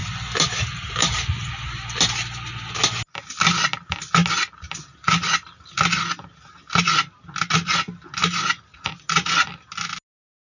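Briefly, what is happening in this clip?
Kitchen knife chopping onion on a steel plate: a run of sharp metallic taps and scrapes as the blade strikes the plate.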